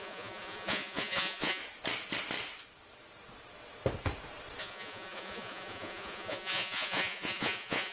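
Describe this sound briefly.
Air hammer driving a ring gear off a differential carrier.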